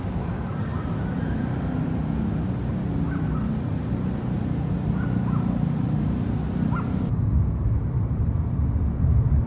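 Outdoor street ambience with a low traffic rumble and a few short bird chirps, then, about seven seconds in, a sudden change to the steady low road rumble inside a moving taxi.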